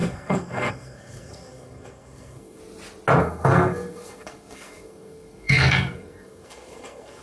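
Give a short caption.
Kitchen handling sounds around a stainless steel pressure cooker: a wooden spoon knocking on the cup and the pot, and the pressure cooker lid being fitted and clamped shut.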